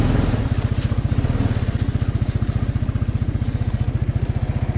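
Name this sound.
ATV engine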